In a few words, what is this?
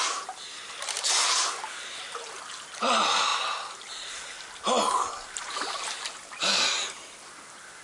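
breathing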